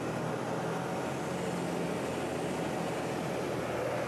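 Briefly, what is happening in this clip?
Pitts biplane's piston engine and propeller droning steadily in flight, heard from inside the cockpit over a constant rush of wind.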